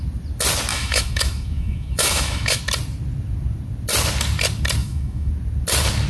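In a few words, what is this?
pellet rifle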